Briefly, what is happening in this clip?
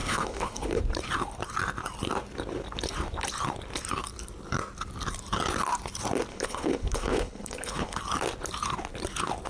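Close-up eating: sharp bites and crunching of hard, brittle pieces, with chewing between bites.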